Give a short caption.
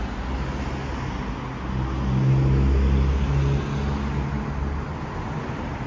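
Road traffic going past: engines and tyre noise swell and fade as vehicles pass.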